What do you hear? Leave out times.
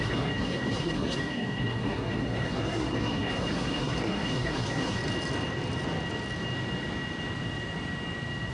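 A museum tram passing over a level crossing.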